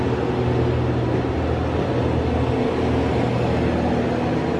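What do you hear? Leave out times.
JR West DEC741 diesel-electric inspection train departing and rolling past at low speed, its engines giving a steady drone.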